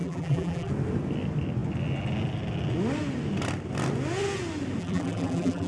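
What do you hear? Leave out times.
A procession of motorcycles riding off one after another, their engines revving up and dropping back over and over as each pulls away, over the steady running of many more bikes waiting their turn.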